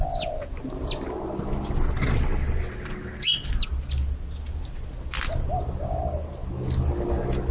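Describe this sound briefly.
Wild birds chirping and calling in short, scattered notes, over a steady low rumble of wind on the microphone.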